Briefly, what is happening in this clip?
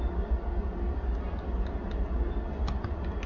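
Light, scattered clicks and taps as metal multimeter probe tips are moved on an ECU circuit board, over a steady low hum.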